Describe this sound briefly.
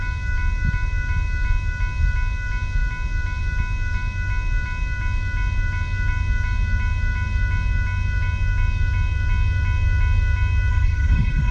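Railroad crossing warning bell ringing steadily as the crossing signals flash, a sign that the crossing has been activated for an approaching train. Under it is a steady low rumble.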